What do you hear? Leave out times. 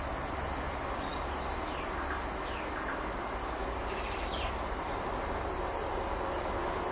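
Steady outdoor ambience: a constant high insect drone over a low rumble, with about a dozen short, falling chirps from birds scattered through it.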